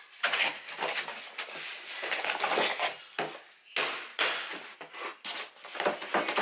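Cardboard scraping and rustling as a long cardboard box is slid out of a larger shipping carton, with a few sharp knocks of cardboard against cardboard.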